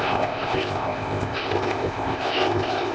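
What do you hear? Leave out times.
Walk-behind stump grinder powered by a DuroMax gasoline engine, running hard while its cutter wheel grinds into a tree stump with a steady chatter of chips.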